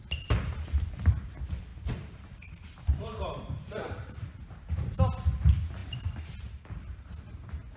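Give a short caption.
Foam dodgeballs thudding and bouncing on a sports-hall floor, with sharp knocks scattered throughout. Players' voices and shouts mix in, all echoing in the large hall.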